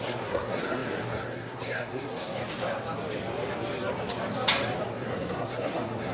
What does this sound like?
Restaurant Busy
Busy, Crowd, Restaurant